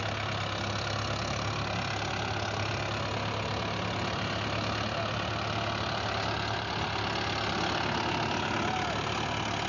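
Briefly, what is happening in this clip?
Swaraj 843 XM tractor's three-cylinder diesel engine running steadily while the tractor, hitched to a loaded trailer, is stuck in mud.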